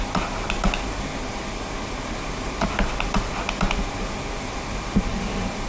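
Two short runs of light, quick clicks at a computer, like keys being pressed: one at the start and another about three seconds later, over faint room noise.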